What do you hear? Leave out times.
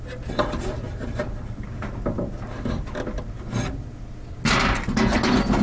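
Handling noises of work on an inverter's heavy DC cable connections: scattered knocks, clicks and rubbing of cables and tools against the terminals.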